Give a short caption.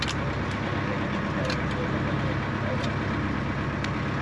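A boat's engine running steadily under way, with a few sharp clicks from scallop shells being handled on deck.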